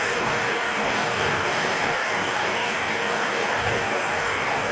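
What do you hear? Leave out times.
Steady, even hiss of background noise, with no voices.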